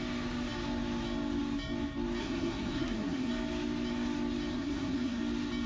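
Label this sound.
steam whistle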